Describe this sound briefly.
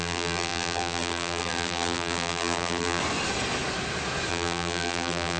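Freight cars of a long mixed train rolling past close by: a steady rumble and clatter of steel wheels on the rails, with faint thin squealing tones from the wheels now and then.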